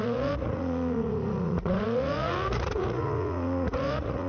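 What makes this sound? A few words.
car engine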